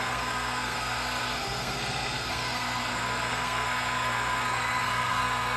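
Swiitol 18-watt diode laser engraver running while it engraves a grid into an MDF waste board. It makes a steady rush of fan and air noise, with a couple of faint, steady high whine tones over it.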